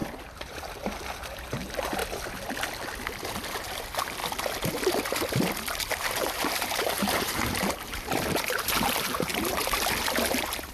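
A hooked brown trout splashing and thrashing at the surface of a shallow river while being played on the line. The splashing comes in irregular bursts that grow louder and busier in the second half.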